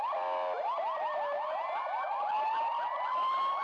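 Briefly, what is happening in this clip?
Several ambulance sirens sounding at once and overlapping: slow wails rising and falling, rapid yelps, and alternating two-tone patterns, all loud and continuous.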